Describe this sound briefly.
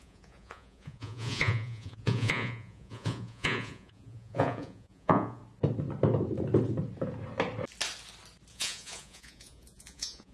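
Food-prep handling sounds: a string of sharp knocks, taps and clatters as cherry tomatoes and garlic cloves are handled on a wooden tray and go into a plastic blender jug.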